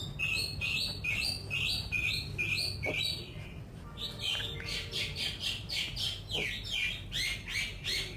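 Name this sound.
animal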